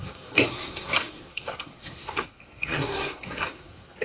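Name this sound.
chewing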